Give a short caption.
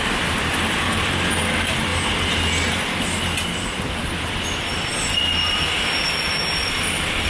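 City street traffic noise: a steady hum of engines and tyres.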